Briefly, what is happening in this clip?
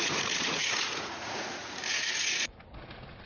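Dried chickpeas pouring from a bag into an empty plastic bucket.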